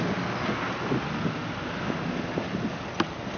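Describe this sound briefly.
Wind noise on the microphone of a moving bicycle, with steady rolling road noise.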